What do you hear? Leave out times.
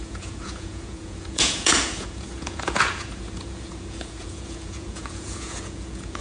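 Sharp plastic clicks and snaps of a hard Baymax-shaped plastic case being handled, opened and shut.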